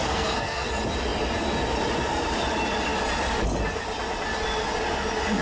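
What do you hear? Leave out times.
Norfolk Southern intermodal freight train approaching and passing.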